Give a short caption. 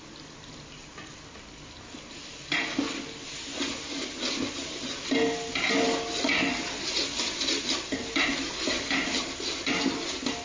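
Onions and chillies frying in a large aluminium pot with a steady sizzle.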